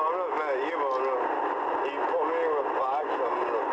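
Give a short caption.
Indistinct, unintelligible talking over a constant hiss, thin and narrow-sounding as if heard through a radio or a recording system's small speaker.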